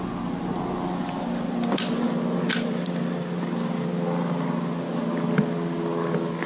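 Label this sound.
rifle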